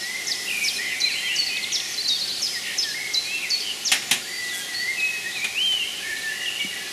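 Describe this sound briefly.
Songbirds singing and chirping throughout, with short rising and falling calls.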